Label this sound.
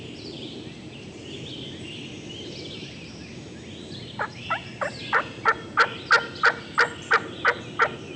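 turkey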